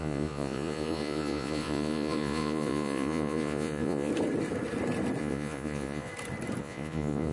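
Riding noise from a fat-tire electric bike at about 21 mph: wind buffeting the microphone and the fat tires rumbling over boardwalk planks. A faint whine from the Bafang rear hub motor rises slowly in pitch during the first few seconds.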